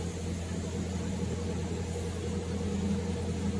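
Steady low machinery hum of a factory hall, with a few faint steady tones over it and no strikes or changes.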